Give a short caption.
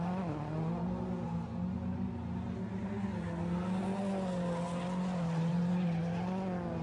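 Rally car spinning donuts, its engine held at high revs with the pitch wavering up and down again and again as the throttle is worked, over the continuous screech of the rear tyres sliding on the tarmac.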